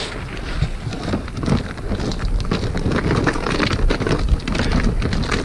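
Footsteps crunching through snow on lake ice: a dense, irregular crackling noise.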